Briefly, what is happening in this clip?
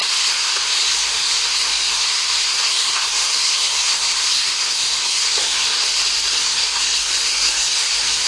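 Whole mullet fish sizzling steadily as they fry in hot oil in a pan.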